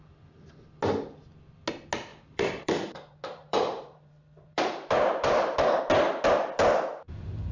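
Shoemaker's hammer driving small nails into a leather boot sole: sharp taps, spaced unevenly at first, then a quick run of about four blows a second that stops suddenly.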